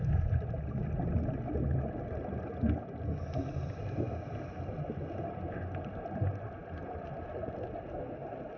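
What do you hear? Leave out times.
Scuba diver breathing through a regulator underwater.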